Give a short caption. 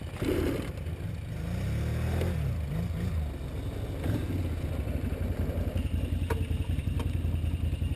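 Piped Polaris Ultra 680 three-cylinder two-stroke snowmobile engine, swapped into a Scrambler quad, running steadily at idle.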